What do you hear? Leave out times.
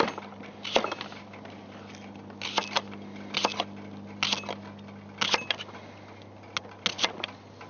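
Kitchen knife chopping leeks on a cutting board: irregular single knocks.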